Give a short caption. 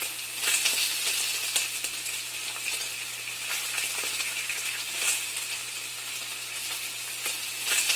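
Food sizzling in a hot pan: a steady crackling hiss with irregular pops.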